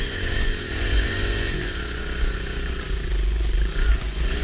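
Kawasaki KLX110's small four-stroke single-cylinder engine revving up and down as the dirt bike is ridden through snow, its pitch rising and falling several times.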